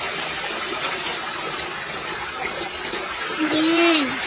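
A domestic cat gives one short meow, rising then falling in pitch, about three and a half seconds in, over a steady rushing hiss.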